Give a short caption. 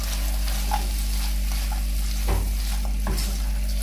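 Shredded chicken and vegetable filling sizzling in a nonstick wok as a spatula stirs it, with a few scrapes and knocks of the spatula against the pan.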